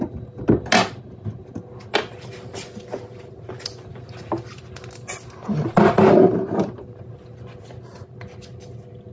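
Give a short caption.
Scattered knocks and clinks of a motorcycle brake caliper and hand tools being handled on a workbench.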